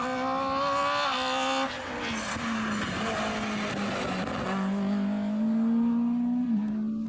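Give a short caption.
VW Golf 2 race car's engine at full throttle through a cone slalom. The pitch climbs through the gears, drops sharply at each shift and falls away briefly when the driver lifts off.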